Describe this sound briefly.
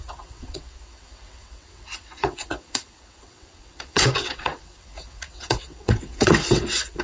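Hands handling an iPad Pro, its charging cable and its cardboard packaging: scattered faint taps, clicks and short rustles with quiet gaps between them.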